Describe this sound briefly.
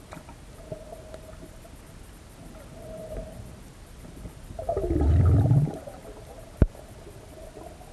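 Underwater sound picked up by a diving camera during a spearfishing dive: a faint steady hum and scattered small clicks.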